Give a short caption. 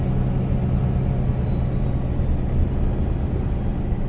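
Interior sound of a MAN Lion's City A20 NL city bus under way: the engine drones steadily over road and tyre rumble.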